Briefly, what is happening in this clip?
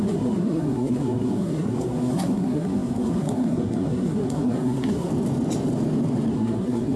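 Airliner cabin noise during descent.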